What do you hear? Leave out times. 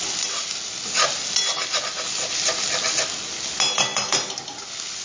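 Chopped onions sizzling in oil in a handleless metal kadai as they brown.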